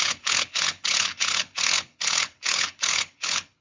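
Cordless impact wrench hammering in short trigger bursts, about three a second, on a wheel stud at the hub while trying to back out a stud conversion.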